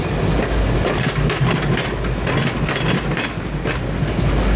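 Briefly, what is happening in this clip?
Heavyweight passenger coaches rolling past, their steel wheels clicking irregularly over rail joints over a steady rumble.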